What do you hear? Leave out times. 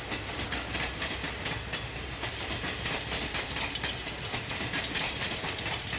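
A WDP4 diesel-electric locomotive.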